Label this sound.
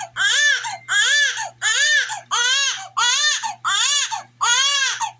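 baby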